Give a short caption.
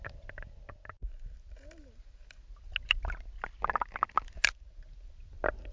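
Muffled underwater sound of lake water moving against a submerged camera: a steady low rumble with bubbling and scattered clicks as a mute swan cygnet paddles at the surface.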